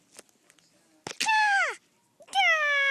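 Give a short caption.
A child's voice letting out three drawn-out, high-pitched play-acting cries.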